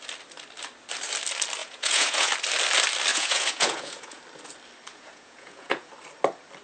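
Clear plastic bag crinkling as a lump wrapped in it is handled, loudest from about one and a half to three and a half seconds in. A few light knocks follow near the end.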